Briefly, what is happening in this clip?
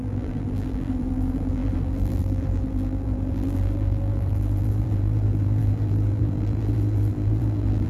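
ADL Enviro 200 single-deck bus heard on board, its engine and drivetrain running under way.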